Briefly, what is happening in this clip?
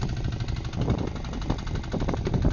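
Small fishing boat's engine running steadily with a low, knocking rumble.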